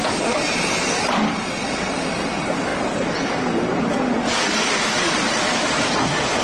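Electric commuter train pulling away from the platform with a steady rolling rumble. A single sharp knock comes about a second in, and the noise grows louder and hissier about four and a half seconds in.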